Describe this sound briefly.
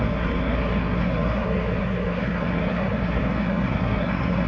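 Yamaha EF2000iS inverter generator's small single-cylinder four-stroke engine running at a steady speed, carrying the light load of a trailer air conditioner's fan while a soft-start module holds off the compressor.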